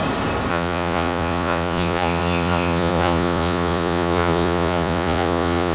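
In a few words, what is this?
telescope adjustment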